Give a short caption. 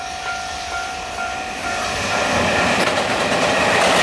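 Fast JR Freight container train crossing a steel girder railway bridge.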